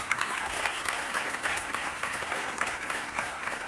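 An audience of uniformed school learners applauding: many hands clapping at once, dense and steady.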